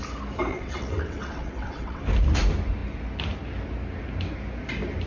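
Liquid poured from a glass carafe into glasses of ice, with a few light clinks and one dull thump about two seconds in.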